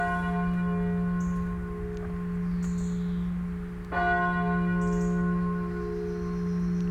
St.Lubentius, Dietkirchen - church bells
evening church bells of St.Lubentius basilica
(Sony PCM D50, DPA4060)